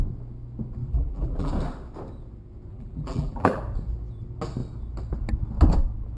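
Footsteps and knocking thuds as someone walks across hardwood floors, then a front door being opened and shut, with a heavy thump about five and a half seconds in.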